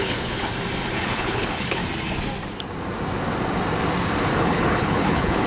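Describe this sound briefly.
Steady engine and tyre noise inside a moving car's cabin.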